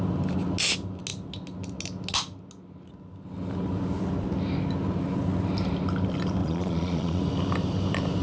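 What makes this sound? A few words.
soda can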